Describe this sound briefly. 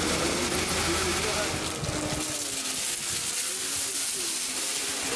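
Single rotating brush of a Bitimec wash machine scrubbing the side of a camper under water spray: a steady hiss of spraying and splashing water.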